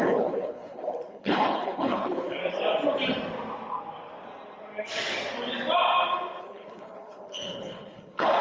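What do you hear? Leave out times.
Padel ball struck by rackets and bouncing off the court and glass walls: about a dozen sharp, irregularly spaced knocks that ring on in the large indoor hall, with players' voices in between.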